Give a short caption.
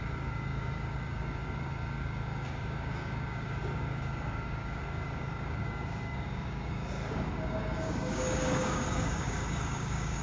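R68-series New York City subway train pulling slowly into a station, running with a steady low hum and steady whining tones.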